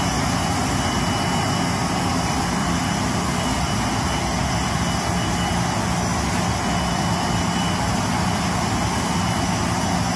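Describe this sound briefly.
MTM1080 metalized film laminating machine running: steady machine noise with a constant low hum and a thin high whine.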